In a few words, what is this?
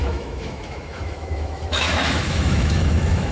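freight train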